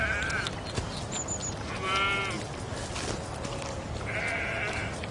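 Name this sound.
animal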